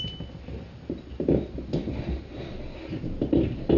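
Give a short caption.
Rusty flywheel of a Tecumseh HM80 small engine being worked loose from the crankshaft by hand: faint scraping and soft knocks.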